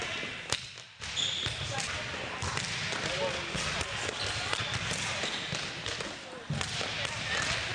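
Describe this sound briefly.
Volleyballs being hit and bouncing on the court floor of a gym, with many sharp knocks, under indistinct chatter of players and coaches.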